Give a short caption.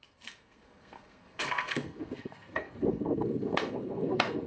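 Firewood being split by hand: a series of sharp, unevenly spaced blows of a sledgehammer or splitting maul on logs.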